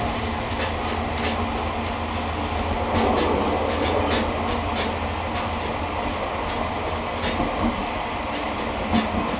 內獅村, Shihzih Township - Chu-Kuang Express
Chu-Kuang Express, Train in the mountains, Inside the train
Zoom H2n MS+XY
Pingtung County, Shi-Zi Township, 屏147-1鄉道, September 2014